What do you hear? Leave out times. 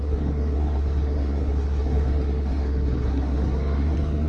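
Suzuki GSX 750 motorcycle engine running under way.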